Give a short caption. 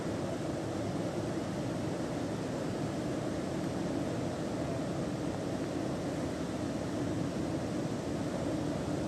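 Flood-swollen mountain stream rushing in spate, a steady loud roar of muddy torrent water.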